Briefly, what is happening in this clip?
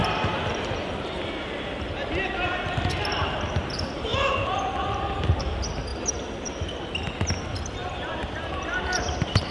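Ball kicked and bouncing on the hard floor of an indoor football hall, a scatter of sharp knocks that echo in the large hall, over the murmur of the crowd and occasional shouts from players and spectators.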